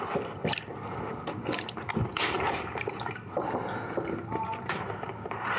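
Water sloshing and splashing in a plastic tub as a large sheet of watercolour paper is bent and pushed into it, with the stiff paper rustling in irregular bursts.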